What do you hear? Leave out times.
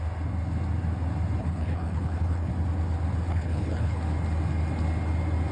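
350 hp OXBO 8430 sweet corn harvester working through the corn: a steady low engine drone over the broad noise of its harvesting machinery.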